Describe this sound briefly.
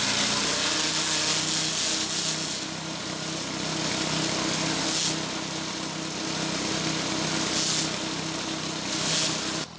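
Small engine driving a forage chopper, running steadily while rice straw and coconut fronds are fed through the blades.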